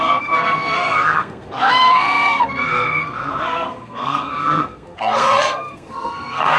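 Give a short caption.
A flock of Chinese geese honking at close range, many calls overlapping.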